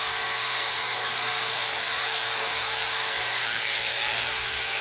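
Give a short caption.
Corded electric dog grooming clippers fitted with a #7 blade running steadily, a constant buzzing hum, as they shave through a Lhasa Apso's coat.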